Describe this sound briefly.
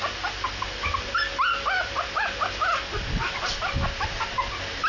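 Shih tzu puppy whimpering and yipping: many short, high-pitched squeaky cries, on and off.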